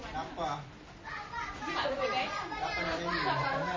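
Voices talking in the background, with children's voices among them; it quiets briefly about a second in.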